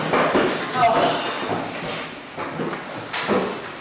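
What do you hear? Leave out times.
Indistinct voices that the recogniser could not make out, mixed with a series of sharp knocks and thuds.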